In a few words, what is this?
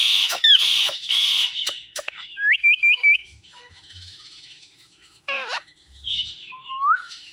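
parrot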